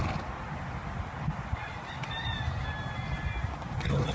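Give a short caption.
A young horse rolling in sand: dull thuds and scuffs as its body hits and shifts on the ground.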